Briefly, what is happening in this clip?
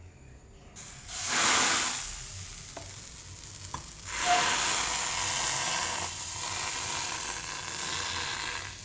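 Thin pancake batter sizzling as it hits a hot frying pan.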